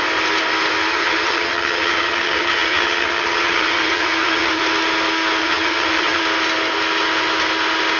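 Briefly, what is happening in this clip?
Small electric blender-grinder motor grinding whole spices (cinnamon, bay leaf, pepper, cumin) into masala powder.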